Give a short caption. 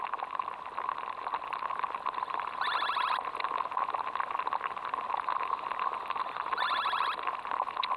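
Aquatic insects recorded in a wetland fen: a dense, steady crackle of tiny clicks and ticks.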